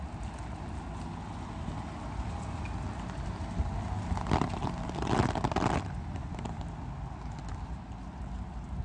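Wet-street traffic ambience with a steady low rumble. About four and a half seconds in, a car passes on the wet cobblestones, its tyre noise swelling and crackling for about a second and a half before fading back.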